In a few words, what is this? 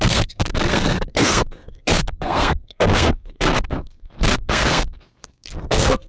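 noise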